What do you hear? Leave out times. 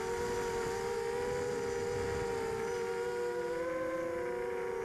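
FPV quadcopter's electric motors and propellers whining steadily, heard from its onboard camera.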